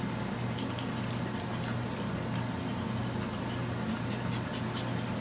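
Two small dogs, a Pomeranian and a Shiba Inu, nosing and licking at french fries on a tile floor: faint scattered clicks and wet smacks over a steady low hum.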